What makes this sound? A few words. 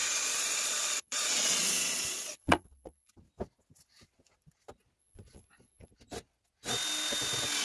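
drill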